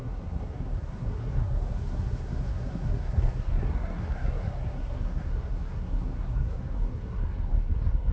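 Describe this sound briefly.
Outdoor ambience: a steady low rumble.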